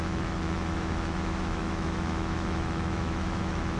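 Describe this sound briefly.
Quicksilver Sport 2S ultralight aircraft's engine running at a steady speed, a constant loud drone that holds one pitch throughout.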